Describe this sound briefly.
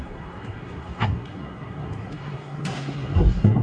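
Light metallic clicks and taps of a steel feeler gauge set being handled and slid under a straight edge held against a 5.9 Cummins cylinder head, checking the head for flatness.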